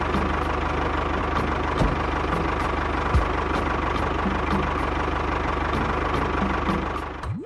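Tractor engine running steadily, with a regular knock about three times a second over a steady whine. It dips briefly near the end and then carries on unchanged.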